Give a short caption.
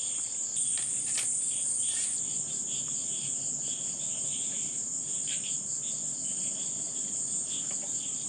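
Crickets chirping in a steady, high-pitched trill.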